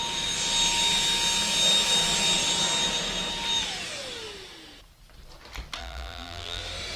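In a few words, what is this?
vacuum cleaner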